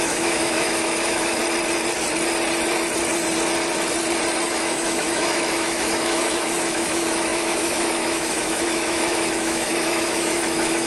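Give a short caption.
Wood lathe running with a steady hum while hand-held turning chisels cut into a spinning wooden spindle, adding a hiss of cutting.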